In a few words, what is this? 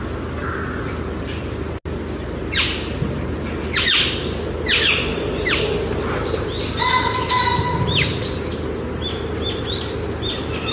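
birds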